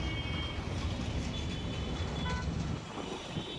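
City street traffic: a steady rumble of passing vehicle engines, with short horn toots in the mix.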